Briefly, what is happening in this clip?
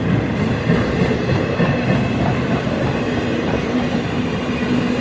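An intermodal freight train's cars roll past with the continuous rumble and clatter of steel wheels on rail.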